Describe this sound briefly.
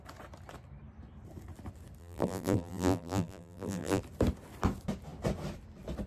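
Scissors blade slicing through packing tape on a cardboard box.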